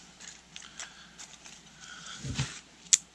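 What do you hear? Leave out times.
Rustling and light crackling of small dry twigs being handled and laid onto a smouldering tinder fire.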